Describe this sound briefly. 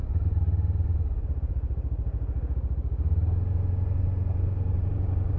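Kawasaki Ninja 300 motorcycle engine running under way.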